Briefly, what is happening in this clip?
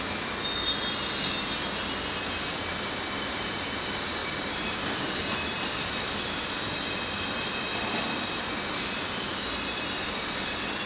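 Steady background noise of the room and the open microphone, a constant low rush and hiss with no voices, and a few faint high tones coming and going.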